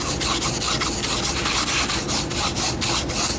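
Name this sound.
paintbrush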